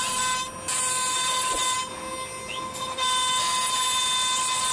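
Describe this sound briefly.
CNC router spindle whining steadily at one fixed pitch while its small bit cuts a lattice pattern into a wood panel.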